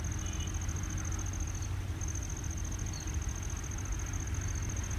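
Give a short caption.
A steady, high-pitched insect trill over a low rumble.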